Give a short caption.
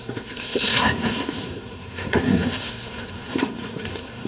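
Chef's knife chopping celery on a wooden cutting board: a few scattered cuts.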